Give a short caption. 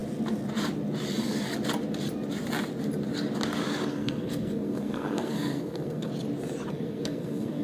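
Sheets of trap material being handled in a workshop: bursts of rustling and tearing with light clicks, over a steady machine hum.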